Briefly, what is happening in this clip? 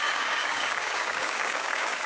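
Crowd applauding, a dense steady clapping.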